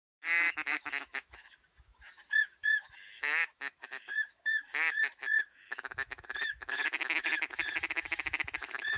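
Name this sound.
duck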